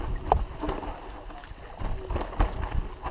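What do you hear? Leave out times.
Mountain bike ridden down a dry dirt trail: tyres scrabbling over dirt and roots, the bike rattling and knocking over bumps.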